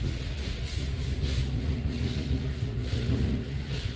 No., Alley, Lane, Section, Zhongyang N. Rd., Beitou Dist., Taipei - Traditional temple ceremony
In front of the temple, Traditional temple activities, Percussion and performing rituals, Crowd cheers, Binaural recordings, Sony PCM D50 + Soundman OKM II
Taipei City, Taiwan, October 2013